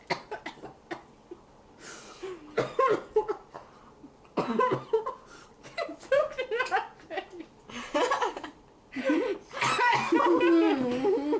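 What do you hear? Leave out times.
Girls laughing in short bursts, with some coughing, as they eat cake face-first.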